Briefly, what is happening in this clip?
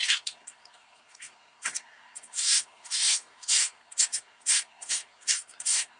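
Soft cloth rubbing back and forth over embossed magazine paper dampened with a water and alcohol mix, lifting the ink off the raised texture.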